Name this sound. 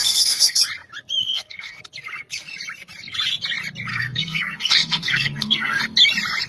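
budgie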